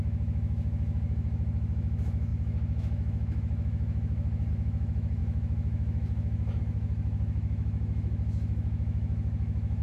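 An engine running steadily at a constant speed: a low, even hum with a fast pulse, unchanged throughout, with a few faint clicks over it.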